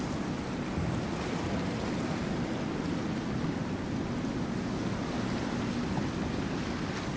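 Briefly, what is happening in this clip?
Powerboats running at speed through an inlet: a steady rush of churning wake water and wind on the microphone.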